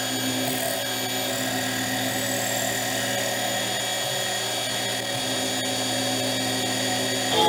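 Metal lathe running and turning a large metal workpiece, a steady machine whine with the cutting tool scraping on the spinning part. About half a second before the end the sound steps up louder, with a steady high ringing tone added as the cut changes.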